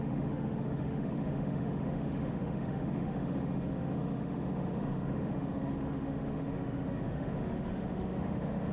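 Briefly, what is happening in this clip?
Cabin interior of a Mercedes-Benz O530 Citaro bus underway: its Daimler OM906hLA six-cylinder diesel runs steadily under road and tyre noise, with no marked change in engine speed.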